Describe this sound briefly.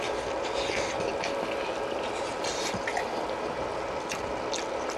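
Eating sounds from skewered fish cake soup: short chewing and wet noises and light clicks scattered over a steady background hum.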